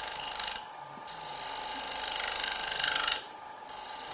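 Wood lathe running while the square high-speed-steel cutter of a Robert Sorby Turnmaster, set in the shear cutting position, takes a light finishing cut across the outside of a spinning wooden bowl. It makes a steady hiss of fine cutting over the lathe's hum, and the hiss drops away twice briefly.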